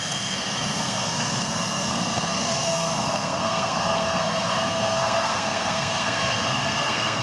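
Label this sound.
jet engine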